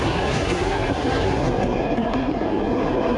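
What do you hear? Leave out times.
EP1M electric locomotive and express passenger train approaching and passing at speed.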